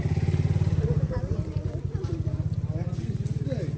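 An engine running steadily close by, with a fast, even pulse, a little louder in the first second or so.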